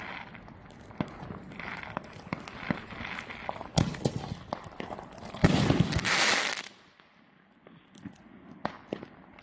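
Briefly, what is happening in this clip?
Aerial fireworks launching and bursting.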